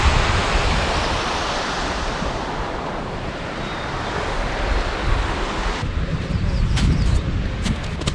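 Wind buffeting a camera microphone, a steady rush of noise heavy in the low end. Near the end come a few short crunches of footsteps on snow.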